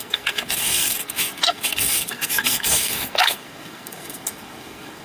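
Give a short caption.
Small cordless electric screwdriver whirring in several short bursts as it backs screws out of the bass module's bottom plate.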